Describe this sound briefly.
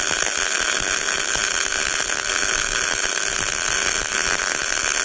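CO2 semi-automatic (MAG) welding arc at about 140 amps, laying a vertical fillet weld on 6 mm steel plate with solid wire. It makes a steady, even crackling sizzle.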